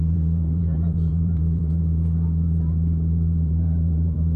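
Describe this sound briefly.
Cabin drone of a Saab 340 twin-turboprop airliner in cruise: a loud, steady low hum from the propellers, carrying a couple of unwavering low tones.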